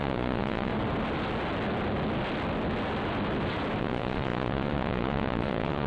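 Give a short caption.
Loud, steady rush of airflow and the brushless electric motor and propeller of a small foam aerobatic plane in flight, picked up by a camera mounted on its fuselage.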